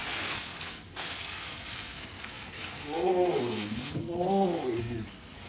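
A dog's two drawn-out vocal moans, each rising and falling in pitch, about three and four and a half seconds in, after rustling of plastic wrap.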